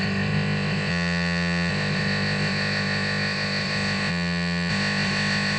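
FoodSaver FreshSaver handheld vacuum sealer running on a jar-sealer attachment fitted to a mason jar lid, a steady electric motor hum as it draws the air out of the jar.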